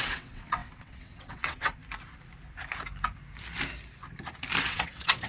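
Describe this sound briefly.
Thin plastic water jug being handled, with irregular crinkles, knocks and small sloshes of water as an aquarium filter sponge is worked and rinsed inside it.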